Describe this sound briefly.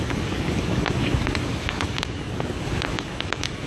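Small campfire of sticks and split wood crackling.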